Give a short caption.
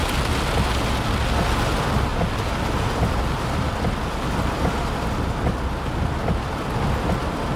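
Heavy rain pelting the windshield and roof of a moving car, heard from inside the cabin, over a steady low road rumble.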